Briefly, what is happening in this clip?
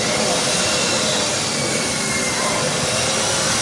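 A steady hiss of outdoor background noise, with no distinct event.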